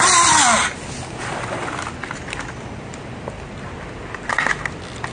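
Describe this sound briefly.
Small electric motor and gearbox of a mini RC crawler whining under throttle.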